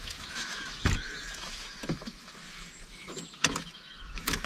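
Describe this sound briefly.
Fishing gear being loaded into a car boot: a few separate knocks with light rustling and handling between them.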